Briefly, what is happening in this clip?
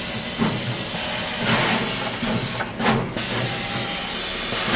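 SMT pick-and-place machine running through a placement cycle: a steady motor hum and faint high whine under frequent short hisses and clicks as the head moves and picks and places parts.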